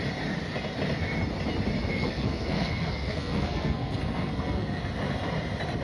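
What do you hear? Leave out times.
Freight container train passing close by: a loud, steady rumble with wheels clacking over the rail joints.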